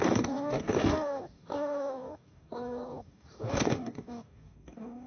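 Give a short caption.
A juvenile gray squirrel caught in a wire cage trap gives a series of short, high squealing calls.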